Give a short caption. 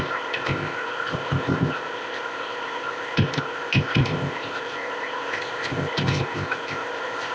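Computer keyboard keys being typed in scattered, irregular taps, over a steady electrical hum made of several tones.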